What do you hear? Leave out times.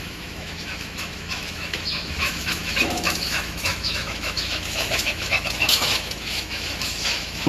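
A pack of American bully puppies panting and scuffling together, with a steady patter of small ticks and scrapes.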